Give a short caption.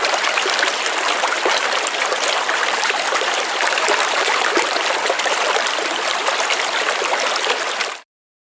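Running water, like a small stream.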